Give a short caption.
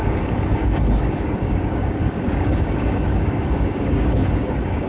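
Inside the patient compartment of a moving ambulance: a steady low rumble of engine and road noise, with the body rattling and clunking over bumps.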